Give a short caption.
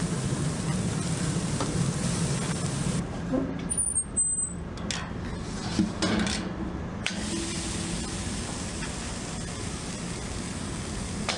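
T-bone steak sizzling on a hot grill grate, a steady hiss.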